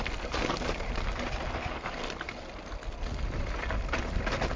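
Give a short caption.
Mountain bike riding fast down a rough dirt and rock trail: wind buffeting the camera's microphone, with tyres rolling over loose stones and the bike knocking and rattling over bumps.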